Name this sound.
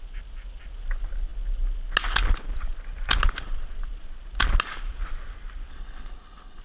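duck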